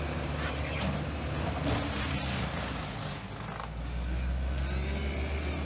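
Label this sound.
wood chipper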